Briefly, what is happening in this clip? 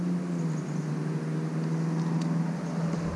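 Motor vehicle engine running steadily.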